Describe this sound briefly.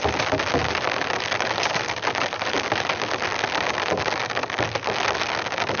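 Heavy rain falling steadily.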